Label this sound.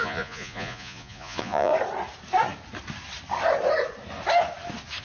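dog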